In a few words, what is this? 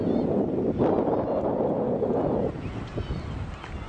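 gull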